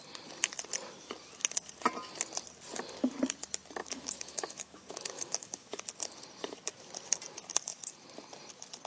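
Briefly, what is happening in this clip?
Cockatoos feeding on birdseed from a metal frying pan: irregular clicks, taps and small rattles of beaks picking at and cracking seed against the pan.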